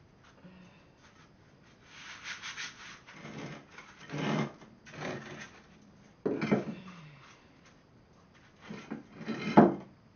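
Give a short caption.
Heavy old cement floor tiles being slid across a bare subfloor and set down against one another: gritty scraping in irregular bursts, with an occasional sharp knock as tile meets tile.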